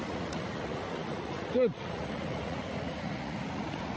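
Sea surf breaking and washing up a shallow sandy beach: a steady, even rush of noise.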